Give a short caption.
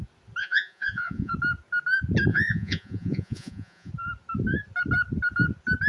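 Lutino cockatiel chattering in short warbling whistled phrases, one after another with brief gaps, over a dense patter of low rustles and knocks.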